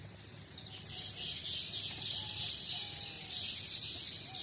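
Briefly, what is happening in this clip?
Insects chirring in a steady, high-pitched drone, with a few short bird chirps below it and a low steady rumble underneath.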